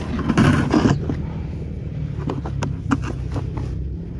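Close handling noises: a rustling scrape about half a second in, then a few light clicks and taps.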